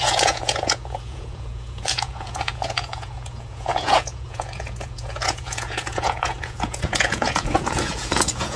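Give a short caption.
Items being rummaged through inside a handbag.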